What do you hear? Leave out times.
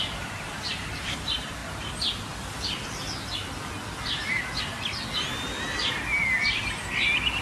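Small birds chirping and twittering over and over, faintly, over a low steady hum.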